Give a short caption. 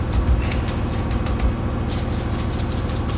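Spice rub being shaken onto raw spatchcocked chicken and rubbed in with a gloved hand on plastic cling film: scattered light taps and crinkles, over a steady low hum.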